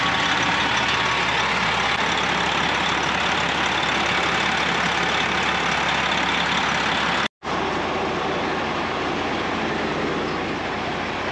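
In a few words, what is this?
truck engine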